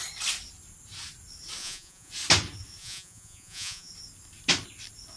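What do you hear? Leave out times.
Young rabbits eating grass: irregular crisp clicks and rustles of grass stalks being bitten and pulled, with a few louder snaps and knocks spread through, over a faint steady high-pitched hiss.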